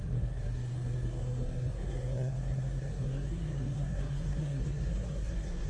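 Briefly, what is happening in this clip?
Chevrolet Chevette 1.6 four-cylinder engine pulling the car along, heard from inside the cabin.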